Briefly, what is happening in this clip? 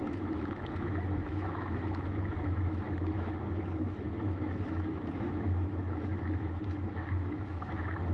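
Motorboat engine running with a steady low drone a few metres ahead, mixed with rushing, splashing water from its wake and the paddle strokes around a kayak's hull.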